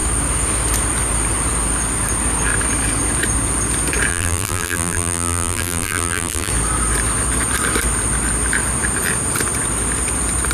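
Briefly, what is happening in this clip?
Scattered small metallic clicks and rattles from pliers and a fish lip-grip as a swallowed lure is worked out of a snakehead's mouth, over a steady high-pitched insect drone.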